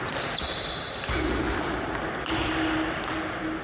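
Table tennis rally: the ball is struck by the rubber-faced paddles and bounces on the table, a handful of sharp, irregularly spaced clicks over a few seconds, with the last hit about three seconds in.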